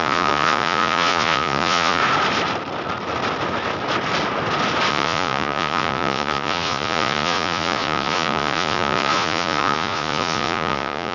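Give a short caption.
Strong wind buffeting the microphone of a moving vehicle, with a steady high whine under the rushing noise.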